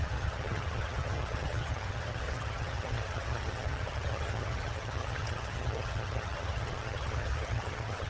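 Shallow forest creek flowing over rocks, a steady rushing of water, with a fluctuating low rumble underneath.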